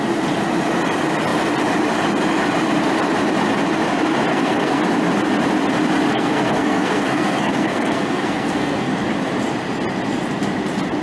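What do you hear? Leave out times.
Long rake of covered freight wagons rolling through at speed behind a Class 66 diesel locomotive: a loud, steady rumble and clatter of steel wheels on the rails.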